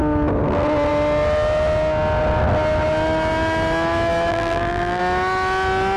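Yamaha YZF-R6's 600 cc inline-four engine pulling under steady acceleration, its pitch rising slowly, with a short dip in pitch near the end.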